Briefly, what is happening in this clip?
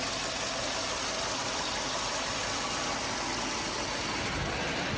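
1993 Lexus SC400's 4.0-litre 1UZ-FE V8 idling steadily after a cold start, heard from the open engine bay.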